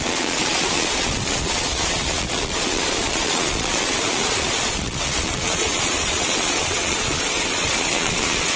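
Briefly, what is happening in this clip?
Waterfall and the cascading stream below it rushing steadily, a dense hiss of falling water.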